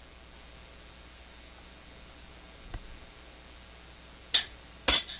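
Steel pieces set down on a steel workbench: two sharp metallic clicks about half a second apart near the end, with a fainter one earlier, over a faint steady hiss and a thin high whine.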